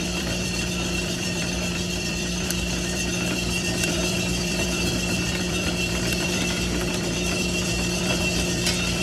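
Drum sample coffee roaster running with a steady mechanical hum, its beans at the very start of first crack, with a few faint, scattered cracks. A metal sample trier is slid into the drum and drawn out loaded with beans.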